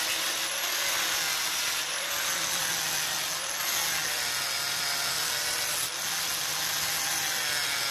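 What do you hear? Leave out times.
Angle grinder grinding down a weld on steel flat bar, running continuously, its high whine wavering up and down in pitch as the disc works the metal.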